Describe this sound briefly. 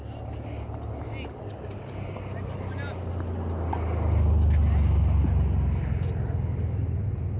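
Tennis balls hit by a racket and bouncing on a hard court.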